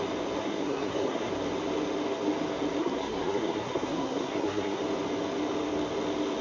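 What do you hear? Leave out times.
Ailipu ALP-12 induction cooktop running under a stainless steel kettle of water: a steady hum of its cooling fan and coil with several fixed tones.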